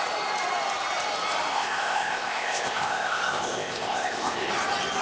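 Boxing arena crowd: a steady din of many voices with scattered shouts, and occasional sharp smacks of gloves landing.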